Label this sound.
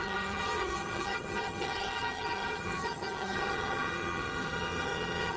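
truck horn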